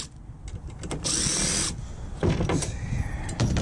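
Metal parts of a disassembled oxygen concentrator being handled on a workbench: a short, high-pitched burst of rasping noise about a second in, then two sharp knocks a little over a second apart.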